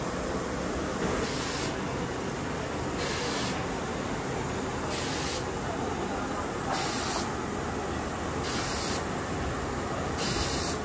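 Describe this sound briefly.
Steady workshop noise.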